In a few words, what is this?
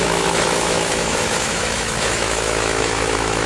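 propeller aircraft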